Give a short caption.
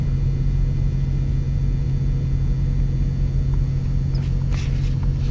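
A steady low machine hum, with a few faint clicks and scrapes as the metal engine part is handled.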